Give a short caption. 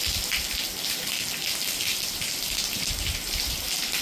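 Steady rain falling, a constant hiss with a dense patter of individual drops.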